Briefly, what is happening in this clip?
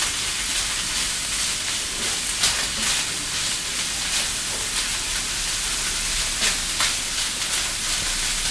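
Canned tuna sizzling steadily in a frying pan, stirred with a spatula that scrapes and taps against the pan now and then.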